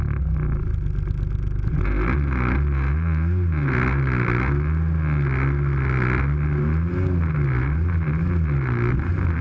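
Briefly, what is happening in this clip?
Snowmobile engine running close to the microphone, its pitch rising and falling again and again as the throttle is opened and eased off while riding.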